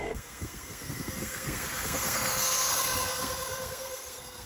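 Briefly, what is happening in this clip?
2000 W 48 V electric motor of a converted pocket bike whining steadily while riding, with road and tyre noise.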